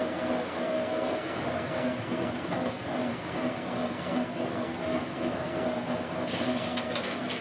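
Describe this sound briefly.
Class 05 diesel shunter's Gardner engine running steadily during a cab ride.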